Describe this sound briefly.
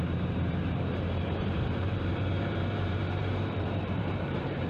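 Motorcycle engine running steadily at road speed, heard from on the bike with a constant rush of noise.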